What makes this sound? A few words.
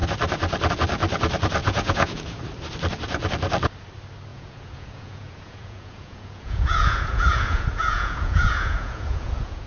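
stone scraper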